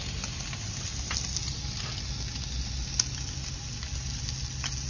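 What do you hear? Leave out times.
Chicken and sausages sizzling on the grate of a gas barbecue grill.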